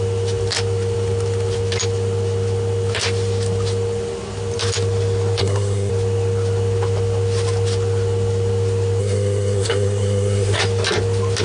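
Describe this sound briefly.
Small aluminium parts and tools handled on a wooden tabletop: scattered sharp taps and clicks.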